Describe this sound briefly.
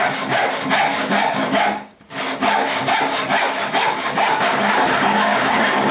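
Handsaw cutting through a wooden board in repeated back-and-forth strokes.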